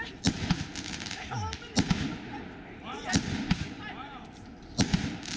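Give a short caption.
Consumer aerial fireworks bursting overhead: a rapid, irregular string of sharp bangs and crackles, dozens of reports one after another.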